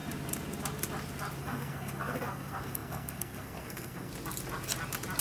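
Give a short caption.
Poultry calling in the background.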